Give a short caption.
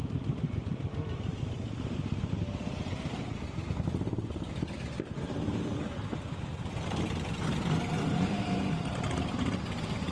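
Large truck's diesel engine running close by with a steady low rumble.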